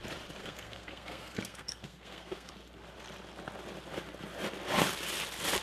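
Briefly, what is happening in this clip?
Crinkling and rustling of packing stuffing being pulled out of a new handbag, with a few sharper crackles and knocks scattered through it.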